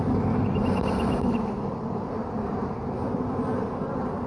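Honeybees buzzing steadily over an open hive full of frames, with two sharp clicks about a second in.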